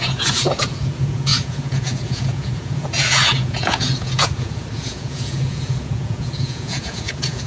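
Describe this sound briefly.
Pages of a large hardcover book being turned and smoothed by hand: faint paper rustles and swishes, several times, with a few light ticks. A low steady hum runs underneath.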